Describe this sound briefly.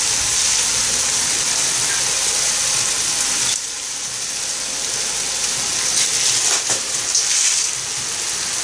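Pumpkin, onion and carrot sizzling steadily in a frying pan on a gas stove.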